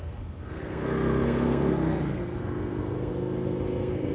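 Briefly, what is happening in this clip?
A motorcycle engine running.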